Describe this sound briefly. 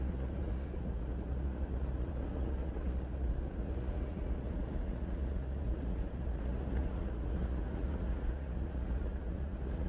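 Motorcycle running steadily at cruising speed, with wind rushing over the microphone.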